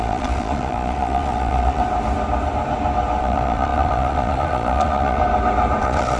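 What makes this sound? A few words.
model train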